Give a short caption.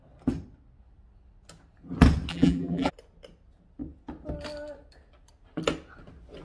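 Small metal latches and hinged doors on a wooden toy lock box clicking, rattling and knocking irregularly as a toddler's hands work them.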